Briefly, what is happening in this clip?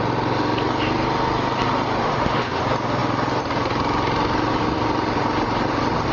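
Kawasaki KLR650's single-cylinder engine running steadily as the motorcycle climbs a rocky dirt trail, with a few brief dips in its sound.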